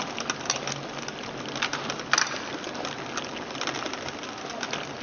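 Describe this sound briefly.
Water boiling hard in a ramen noodle boiler, a steady bubbling hiss with fine crackles while noodles cook in the strainer baskets.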